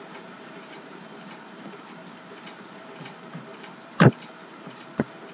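Two computer mouse clicks over a faint steady hiss: a sharp, loud one about four seconds in and a fainter one a second later.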